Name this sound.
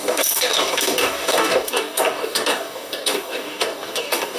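ratchet wrench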